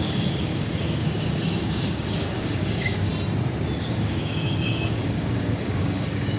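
Wind buffeting the phone's microphone: a steady, low, rushing noise.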